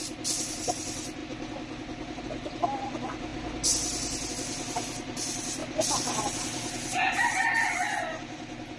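Paint spray gun hissing in repeated bursts of a second or less as it lays paint on the truck cab, over a steady low hum. A rooster crows about seven and a half seconds in.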